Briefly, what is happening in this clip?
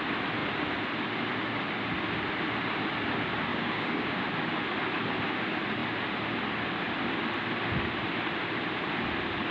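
Steady hissing room noise of the kind a running fan or air conditioner makes, even throughout.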